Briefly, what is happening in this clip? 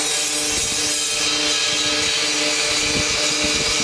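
Motor-driven stophead mechanism running steadily during a test run.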